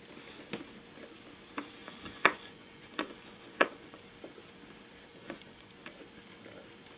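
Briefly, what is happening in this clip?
Scattered taps, clicks and scrapes of a hand and screwdriver working inside a PVC pipe set in plywood.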